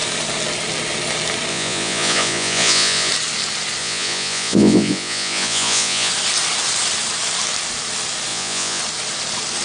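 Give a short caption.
Thin slices of marinated pork hitting hot oil in a wok: the sizzle starts abruptly as the meat goes in and keeps frying steadily while the slices are spread with chopsticks.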